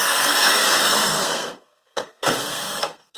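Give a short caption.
Cordless drill-driver driving small screws into a cabinet's side panel to fix shelf brackets.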